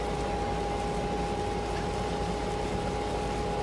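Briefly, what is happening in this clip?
Steady road and tyre noise inside a car driving on a rain-soaked highway.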